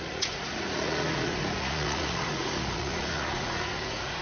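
A motor vehicle's engine running with a steady low hum. It grows louder about a second in and slowly eases off toward the end, as a vehicle going by would. A single sharp click comes just before the hum swells.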